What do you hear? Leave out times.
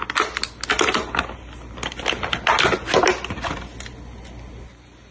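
Cardboard and clear plastic toy packaging being pulled apart and handled.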